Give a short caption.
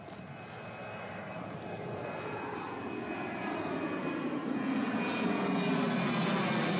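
A low-flying aeroplane passing overhead.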